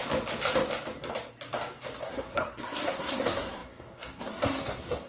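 Plastic ball-track puzzle toy clicking and clattering as a puppy paws at it and tries to flip it on a hardwood floor: a string of irregular clicks and taps.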